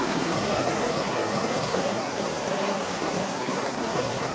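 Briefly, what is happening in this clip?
Waves washing and breaking over a shallow shore, a steady rushing of water. A low wind rumble on the microphone drops in and out abruptly several times.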